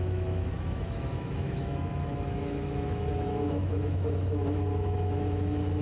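Electric trolleybus under way, heard from inside: a low steady drone with several whining traction-motor tones over it, shifting in pitch as the bus changes speed.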